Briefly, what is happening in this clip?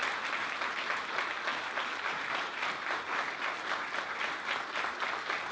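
Audience applauding: many hands clapping in a dense, steady stream of claps that carries on without a break.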